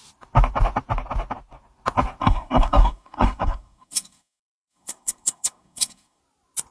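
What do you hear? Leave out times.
A metal pick scraping and crunching under a toenail in several bursts.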